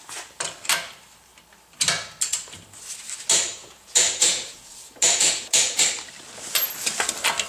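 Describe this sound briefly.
Torque wrench being worked on a car wheel's lug nuts, tightening them to 95 foot-pounds.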